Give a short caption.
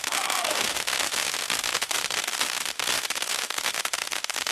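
Volcano 1205 Wolf ground firework fountain burning, with a dense, continuous crackle of small pops from its crackling stars.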